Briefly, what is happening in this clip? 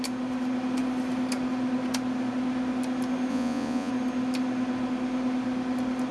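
PDP-8/M minicomputer's cooling fans and power supply running with a loud, steady hum.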